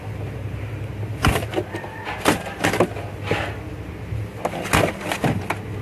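A few sharp claps and knocks as a domestic pigeon flaps and moves about in a wooden loft box. The loudest come about one and a half, two and a half, three and five seconds in, with lighter ones between, over a low steady hum.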